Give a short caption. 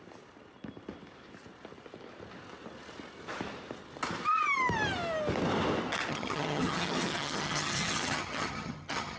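Firecrackers and fireworks going off.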